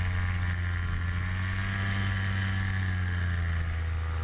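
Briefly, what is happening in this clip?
Vittorazi Moster 185 single-cylinder two-stroke paramotor engine running in flight. Its speed rises and falls a few times.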